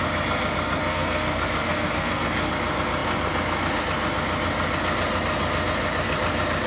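Engine of a tractor-based road vacuum sweeper running steadily while the machine stands in the street, an even, unbroken chugging drone with a strong low rumble.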